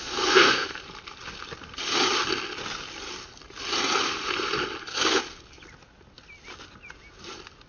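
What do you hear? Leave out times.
Gravel being poured from a bag into a drainage trench and worked by hand, crunching and rattling, with plastic moisture-barrier sheeting crinkling.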